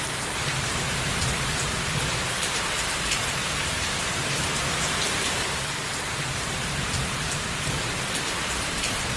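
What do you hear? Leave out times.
Steady rush and splash of water as white button mushrooms are washed by hand in a glass bowl of water.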